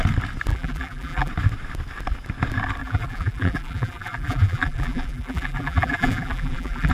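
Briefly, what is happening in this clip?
Mountain bike ridden over a bumpy dirt trail: the bike rattles and knocks continually over the bumps, with tyre noise and wind rumbling on the microphone, heavier at a few rough stretches.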